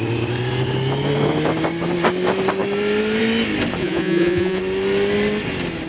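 Yamaha YZF-R6 inline-four sportbike engine accelerating hard. Its pitch climbs steadily and drops back with each upshift, about one and a half and three and a half seconds in and again near the end. Wind noise runs underneath.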